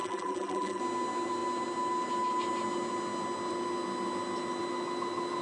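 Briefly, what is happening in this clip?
Raptorex Mini desktop CNC router's stepper motors whining steadily as the machine homes its axes.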